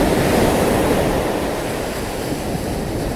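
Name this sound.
ocean surf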